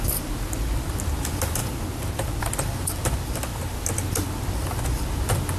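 Irregular, faint keystrokes on a computer keyboard as a short line of code is typed.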